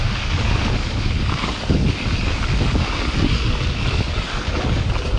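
Wind buffeting the microphone on a moving mountain bike, with the rumble of the ride and scattered knocks from the bike over rough ground.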